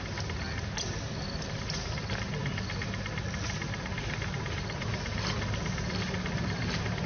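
Steady low engine rumble, like a motor idling, with a few faint sharp ticks and short high chirps over it.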